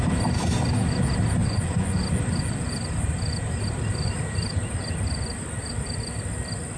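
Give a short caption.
Double-stack intermodal container freight train rolling away, its low rumble and wheel noise fading steadily to almost nothing. Insects chirp in a faint, regular high pulse underneath, heard more clearly as the train dies away.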